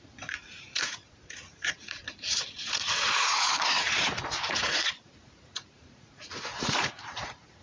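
A paper page of a drawing book being handled and turned: a few light clicks and rustles, then a longer loud rustle about two and a half seconds in as the page goes over, and a shorter rustle near the end.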